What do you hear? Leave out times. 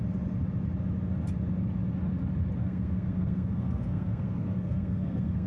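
Cabin noise inside an Embraer 175 regional jet taxiing at idle thrust on its GE CF34 turbofans: a steady low hum over a constant rush of engine and air noise.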